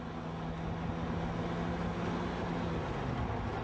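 Ferrari 360's V8 engine running at a steady cruise, heard from inside the open-top car with heavy wind and road rush. The sound swells in over the first second, and the engine note dips slightly about three seconds in.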